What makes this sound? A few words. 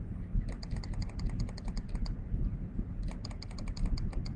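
computer mouse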